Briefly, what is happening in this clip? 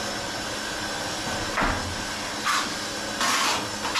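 Hand trowel scraping and spreading tile mortar on a floor.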